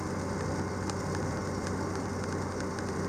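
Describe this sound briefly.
Diesel engine running steadily, a constant hum with a few fixed tones over a low rumble, with faint light ticks scattered through it.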